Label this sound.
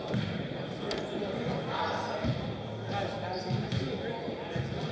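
buzzer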